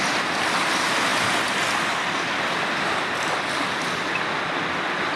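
River running with broken ice floes at the spring breakup: a steady rushing hiss of water and moving ice.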